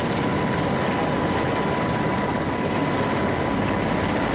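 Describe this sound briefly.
Several HH-60G Pave Hawk helicopters running: twin turboshaft engines and rotors make a steady rushing noise with a steady high whine over it.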